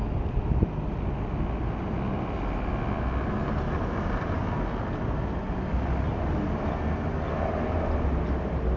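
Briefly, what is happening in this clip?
Electric street trams with steady running noise.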